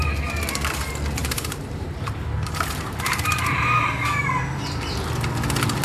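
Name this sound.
rooster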